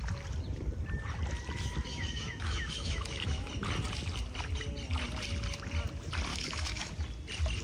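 Open-air lakeshore ambience: a steady low rumble of wind on the microphone, with a faint wavering hum and a few short bird chirps.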